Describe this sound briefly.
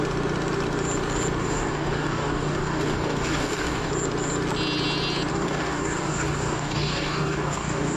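A small boat engine runs steadily at a low, even pitch while a long-handled net splashes through the water. Short high beeps come in twos and threes.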